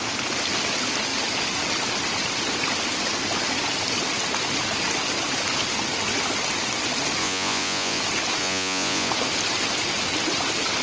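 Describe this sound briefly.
Water of a small stream flowing over a low rock ledge in a little rapid: a steady rush that does not change.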